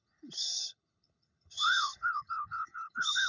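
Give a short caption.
Ringneck parakeet whistling and chirping in quick rising and falling glides.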